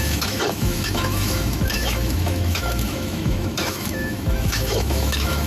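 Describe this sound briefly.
Squid and shrimp sizzling in a hot wok.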